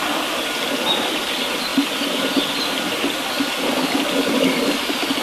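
Steady rush of flowing water with a few faint, high bird chirps over it.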